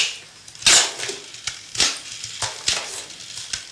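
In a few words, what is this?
clicks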